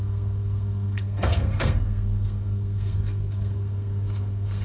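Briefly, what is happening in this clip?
Chickens pecking and moving about in a coop: scattered light taps.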